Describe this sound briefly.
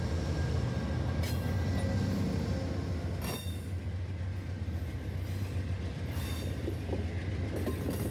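Amtrak passenger train rolling past at close range.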